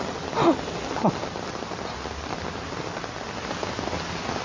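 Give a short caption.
Heavy rain and splashing water from a storm drain spouting on a pavement.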